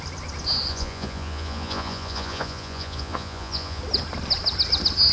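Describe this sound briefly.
Small birds chirping from the riverbank, with several quick runs of short falling chirps, over a low steady hum.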